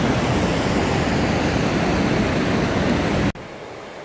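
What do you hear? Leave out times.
Waterfall rushing: a loud, steady wash of water noise.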